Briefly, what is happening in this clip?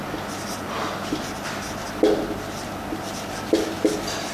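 Marker pen writing on a whiteboard: faint scratching strokes as the letters are drawn.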